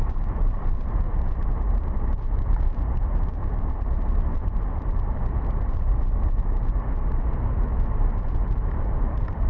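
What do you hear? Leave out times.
A car driving along the road: a steady, unbroken low rumble of tyres, engine and wind.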